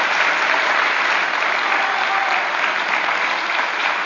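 Members of parliament applauding in the assembly chamber: a dense, steady round of clapping from many people.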